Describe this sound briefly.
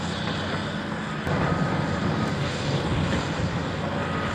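Cat 336F excavator's diesel engine running steadily under load while its demolition attachment works a pile of broken concrete, with scattered knocks and scrapes from the rubble.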